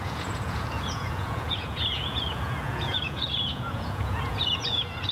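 Several small birds chirping and twittering in quick squiggly calls over a steady low outdoor rumble.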